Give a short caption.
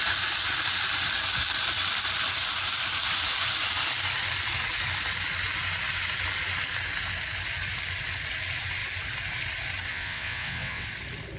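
Steady, loud rushing hiss.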